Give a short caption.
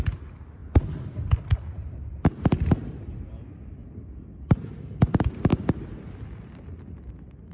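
Aerial firework shells bursting in a display: about a dozen sharp booms in clusters.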